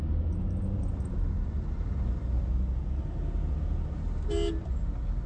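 Steady low road and engine rumble inside a moving car's cabin, with one short vehicle horn toot near the end.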